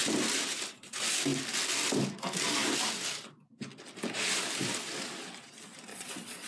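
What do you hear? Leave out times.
Tissue paper rustling and crinkling as it is handled and pulled out of a cardboard shoe box, loud and uneven.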